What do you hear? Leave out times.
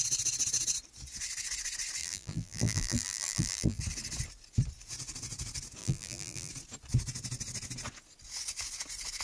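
A small hand wire brush scrubbing rust off an old steel axe head in quick strokes.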